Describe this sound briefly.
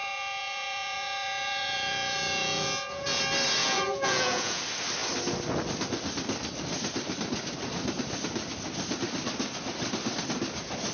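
Pakistan Railways GEU-20 (GE U20C) diesel-electric locomotive's horn sounding a series of blasts as the train approaches: a few short ones.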